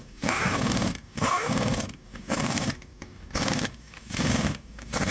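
A tyre-shop machine running in short, loud, regular bursts, roughly four every three seconds. Each burst starts with a tone that rises and falls, and a faint steady hum runs underneath.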